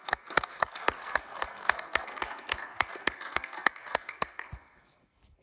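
Audience applauding, with one pair of hands clapping close by, about five sharp claps a second, over the general clapping. The applause dies away about five seconds in.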